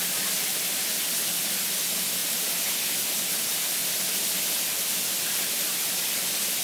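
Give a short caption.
Shower head spraying water onto the tiles, a steady even hiss of falling water.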